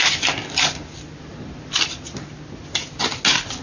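Clear plastic blister packaging crinkling and clicking as it is handled and turned over, in three short bursts of crackles: at the start, about two seconds in, and just after three seconds in.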